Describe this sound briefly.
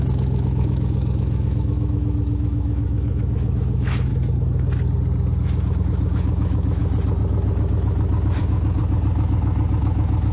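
The pickup's swapped-in 2006 GM L59 5.3-litre V8 idling steadily through a leaky exhaust, with a few light clicks over it.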